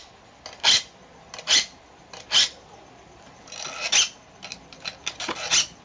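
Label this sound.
blade sharpening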